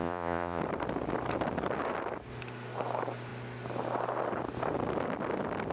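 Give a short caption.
Small speedboat under way: its engine running steadily under wind buffeting the microphone and water rushing past the hull.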